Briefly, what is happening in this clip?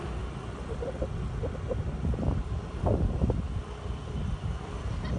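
Steady ride noise from a moving Honda Activa 5G scooter: road and engine noise under a low wind rumble on the microphone.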